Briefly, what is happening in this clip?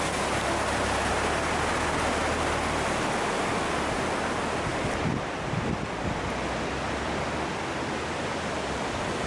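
Steady rush of a mountain river running over rocks, with wind buffeting the microphone in uneven low thumps.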